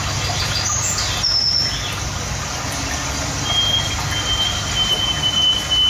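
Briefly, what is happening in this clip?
Small songbirds chirping and calling at intervals.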